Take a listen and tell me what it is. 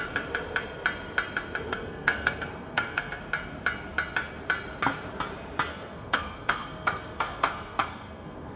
trommeln auf töpfen
Some drumming on pots.